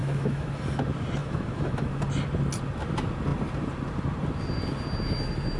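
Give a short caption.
Car on the move, heard from inside the cabin.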